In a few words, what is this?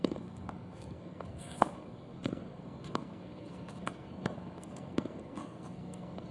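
footsteps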